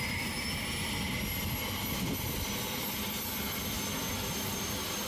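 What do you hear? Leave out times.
Helicopter turbine engines starting.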